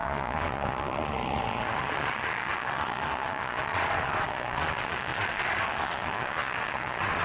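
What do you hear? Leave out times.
Motorboat engine running steadily under way, with a faint engine whine that wavers in pitch over a loud rushing noise.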